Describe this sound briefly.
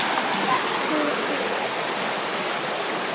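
Flowing stream water rushing steadily.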